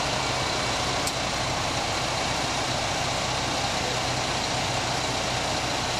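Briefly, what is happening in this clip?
MAN TGS truck's diesel engine idling steadily with the air-conditioning compressor running, during a refrigerant recharge.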